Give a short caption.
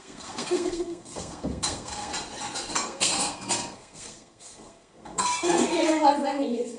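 Cutlery clinking and knocking against dishes in a string of light, irregular clinks.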